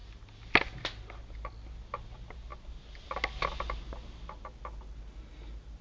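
Kittens playing on a tiled floor: scattered light taps and scuffs of paws, with one sharp knock about half a second in and a flurry of taps around three seconds in.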